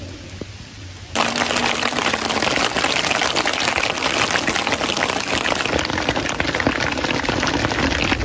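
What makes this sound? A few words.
rain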